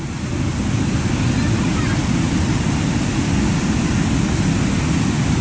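Water of a small waterfall pouring and splashing, a steady deep rushing with no break. A faint voice calls out near the end.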